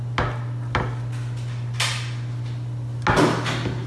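A nonstick frying pan knocking a few times against a granite countertop as a hand pats down food in it. The loudest knock comes about three seconds in, followed by a short scrape. A steady low hum runs underneath.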